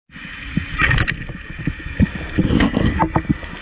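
Muffled underwater noise heard through a camera housing, with a sharp crack about a second in: a speargun firing at a fish. Scattered knocks and clicks follow.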